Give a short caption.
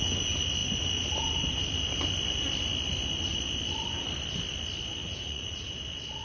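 Steady, high-pitched chorus of insects.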